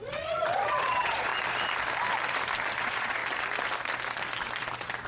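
Concert audience applauding and cheering, with whoops and whistles over the clapping in the first couple of seconds; the applause thins out toward the end.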